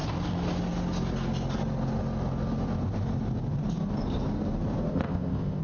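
Inside a ZIU-9 trolleybus under way: the electric traction motor's hum over road and body rumble, with a single sharp click about four and a half seconds in.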